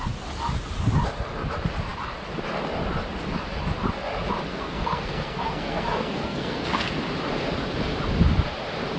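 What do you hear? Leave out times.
Wind buffeting and rustling on a body-worn microphone during a walk, with irregular low thumps of footsteps and movement.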